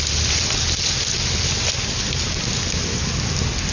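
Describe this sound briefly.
Wood fire crackling and popping under a stone slab, with sausages sizzling in the oil on the hot stone.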